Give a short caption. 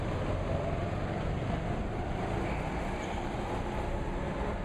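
Go-kart motors running, a steady drone whose pitch slowly rises and falls as the karts drive round the track.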